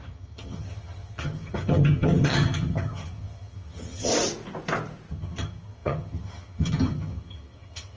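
A series of hard clunks and knocks from handling the toilet's fittings, loudest in a cluster about one and a half to two and a half seconds in, with a short hiss near the middle and a few more clunks later.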